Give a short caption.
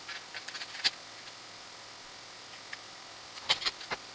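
Scattered sharp clicks and knocks of two aluminium track-saw rails and their metal connector being handled and fitted together, about six louder clacks spread over the span.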